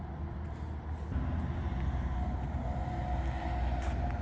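Low, steady engine rumble that grows a little louder about a second in, with a faint whine over it.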